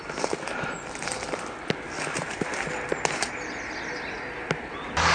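Twigs and branches cracking and rustling as a person pushes and crawls through a dense hedge: a scatter of faint, sharp snaps over soft rustle. A low steady rumble comes in near the end.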